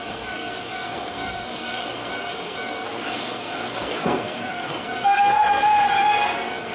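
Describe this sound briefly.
Keihan 8000-series electric train standing at the platform with a steady hum.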